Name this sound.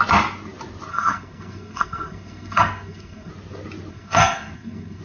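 ladle and pot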